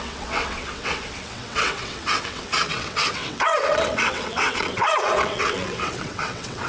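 Belgian Malinois barking repeatedly at a decoy in a bite suit, holding him at bay, with short sharp barks about two or three a second. Two louder, higher barks come about three and five seconds in.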